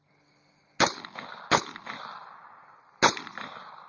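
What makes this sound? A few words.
rifle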